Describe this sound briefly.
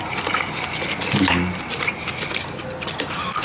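A person chewing and biting food close to the microphone: irregular wet mouth clicks and soft crunches.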